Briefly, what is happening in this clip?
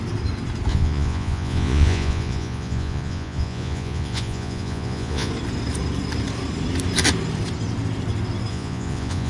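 A small close-quarters tubing cutter being turned slowly around soft copper refrigerant pipe, its wheel scoring the pipe wall, with a few light metallic clicks from the tool, over a steady low rumble.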